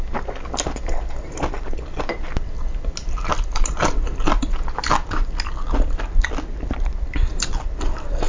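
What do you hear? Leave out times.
Close-miked eating of malatang: wet chewing and mouth clicks, broken by a few louder drawn-out slurps of noodles and broth.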